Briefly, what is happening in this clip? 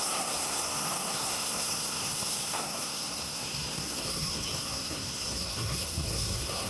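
A 7¼-inch gauge live steam Southampton Docks tank locomotive running with its train of wagons, growing louder as it nears and passes.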